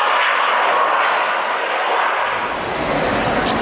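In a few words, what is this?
birds and stream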